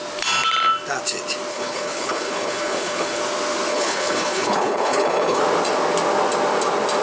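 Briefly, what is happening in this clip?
Hand hammer striking a red-hot mild steel bar on an anvil, drawing a taper. The blows come in a rapid, even rhythm, and each one leaves the anvil ringing.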